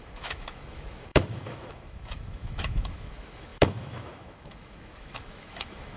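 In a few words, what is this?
rifle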